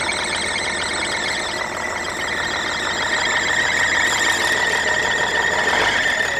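An old semi truck engine running on its first start in about 20 years, with a loud, steady, high-pitched squeal from the alternator belt. The belt is slipping and burning on a seized alternator that is not turning.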